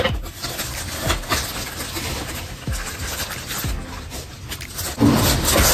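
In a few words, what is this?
plastic wrap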